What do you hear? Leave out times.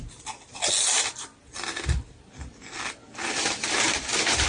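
A person crunching and chewing Lay's barbecue lightly salted potato chips, in irregular crisp crunches that come and go for the whole stretch.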